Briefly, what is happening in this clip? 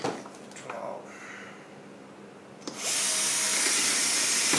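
Rattling and clicking of wire mesh being handled against a plastic bucket.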